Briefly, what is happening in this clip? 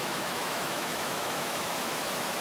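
Waterfall cascading down sloping rock slabs close by: a loud, steady rush of white water.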